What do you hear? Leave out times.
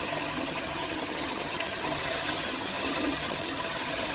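Chicken wings deep-frying in hot oil in a stainless steel saucepan: a steady sizzle that grows louder.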